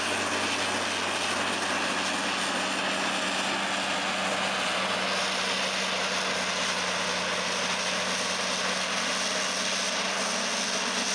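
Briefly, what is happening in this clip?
Caterpillar D8T crawler bulldozer's six-cylinder C15 diesel engine working under load as the dozer pushes soil with its blade.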